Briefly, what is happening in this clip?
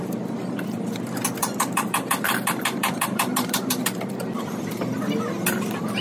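Hand sanding of dried body filler on a car's sheet-metal panels with sandpaper on a block.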